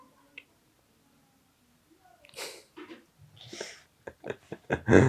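A person's voice in short breathy bursts: quiet at first, then a sharp breathy exhalation about halfway in, another softer hissy one a second later, and a louder voiced burst near the end.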